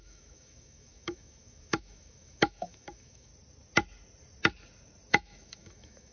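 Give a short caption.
Extrema Ratio Tuscan fixed-blade knife, N690 steel, chopping into wood.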